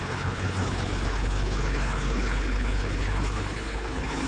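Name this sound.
traffic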